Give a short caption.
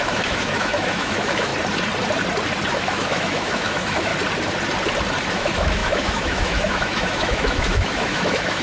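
Water trickling steadily into a small pond, an even splashing hiss with a few faint knocks now and then.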